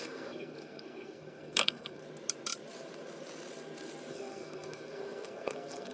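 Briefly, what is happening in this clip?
An air fryer being handled: its timer dial is turned while the fan hums.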